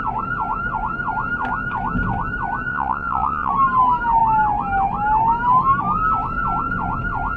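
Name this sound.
siren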